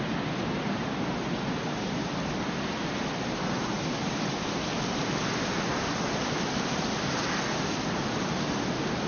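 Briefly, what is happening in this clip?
Wind blowing through tall dry grass.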